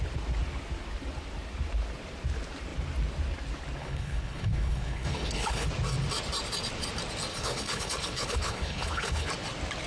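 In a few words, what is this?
knife scraping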